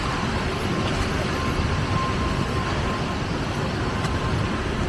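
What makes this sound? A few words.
wind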